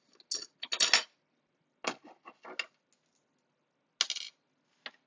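Irregular small clicks and clinks from an Omnibot 5402's plastic gripper-arm parts being worked apart with a small screwdriver, which is then set down on a wooden workbench among loose screws.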